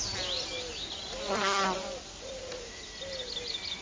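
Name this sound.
bee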